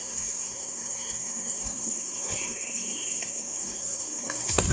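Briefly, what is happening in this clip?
Steady chorus of forest insects, a continuous high-pitched buzz.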